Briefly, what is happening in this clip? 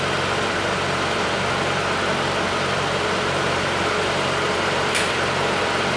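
Toyota Camry XV50's 2.5-litre four-cylinder engine idling steadily, heard from beneath the car, kept running warm so the automatic transmission's fluid level can be set at temperature.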